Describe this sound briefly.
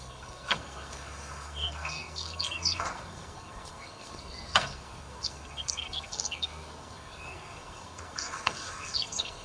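Small birds chirping in open country, with a few sharp knocks of cage doors being shut on a transport truck.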